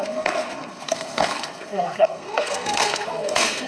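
Rattan weapons in SCA armoured combat striking shields and armour: about six sharp, hard clacks at irregular intervals.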